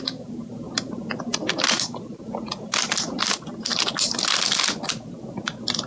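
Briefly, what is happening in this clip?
Plastic clicking and clacking of a Pyraminx puzzle being twisted by hand, in quick irregular clusters of clicks with short pauses between turns.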